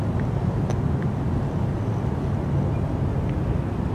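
Steady low hum of outdoor background noise, with a few faint short clicks scattered through it.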